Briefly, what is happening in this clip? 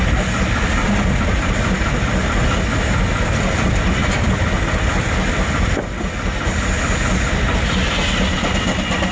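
Advance-Rumely steam traction engine running a belted sawmill, with a rapid, even exhaust beat.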